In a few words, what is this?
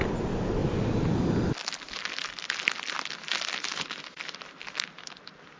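plastic bag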